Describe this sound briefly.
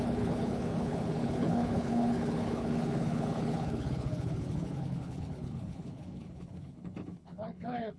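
Small tourist train running along the track, with a low engine rumble and wheels clicking over the rails.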